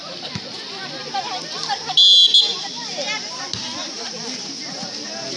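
A referee's whistle gives one short, shrill blast about two seconds in, then a brief second toot, over the steady chatter of spectators at the volleyball court. A single sharp knock follows about a second later.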